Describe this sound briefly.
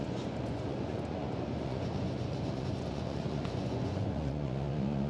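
Diesel engine and running gear of a KiHa 110 series railcar heard from inside the cabin as it pulls away from a station and gathers speed.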